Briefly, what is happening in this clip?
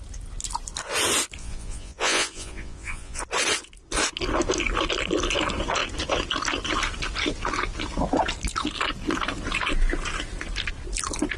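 Close-miked mukbang eating: a person chewing mouthfuls of food, with wet mouth sounds and crunchy bites, irregular and continuous.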